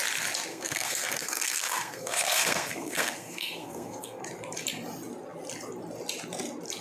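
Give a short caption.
Close-up eating and food-handling sounds.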